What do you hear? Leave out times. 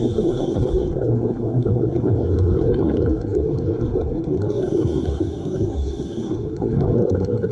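Scuba diver breathing through a regulator, heard through an underwater camera housing.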